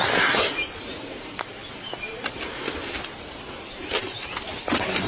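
Goat hooves clicking and scuffing on a pebbled concrete patio: a few faint sharp taps, scattered, the loudest about five seconds in, over quiet outdoor background.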